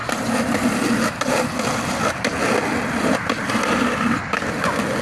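A skateboard rolling on concrete, its wheels rumbling steadily, with a string of sharp clacks every half second or so from the board and wheels striking the ground.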